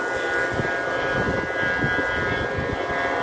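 Strong gusty wind rumbling on the microphone, under a steady drone of several held pitches.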